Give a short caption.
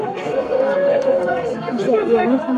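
Sideline chatter: several people's voices talking over one another at once, none standing out clearly.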